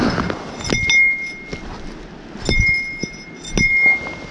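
Three sharp strikes of a hollow metal fish club on a landed steelhead, about a second in, near three seconds and near four seconds, each leaving a short high metallic ring. The fish is being killed to be kept.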